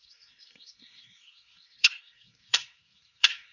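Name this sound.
hammer on wedge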